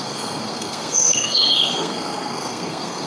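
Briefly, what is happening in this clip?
Outdoor ambience of insects droning steadily at a high pitch, with scattered short chirps.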